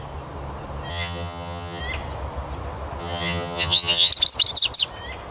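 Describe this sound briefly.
European goldfinch singing.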